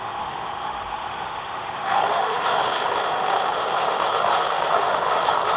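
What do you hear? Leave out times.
Homemade mini lathe turning a brass rod: its DC motor spins the three-jaw chuck while the cutting tool scrapes metal off the rod, a steady mechanical whirring grind.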